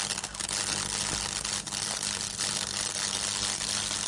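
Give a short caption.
High-voltage current from a microwave oven transformer arcing through wet wood as it burns a Lichtenberg figure: a continuous crackling sizzle over the transformer's steady mains hum.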